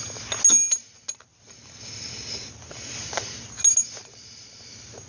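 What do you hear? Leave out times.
Used motorcycle brake pads handled in the hands: a soft rustle broken by a few small, sharp clicks and clinks as the pads tap together.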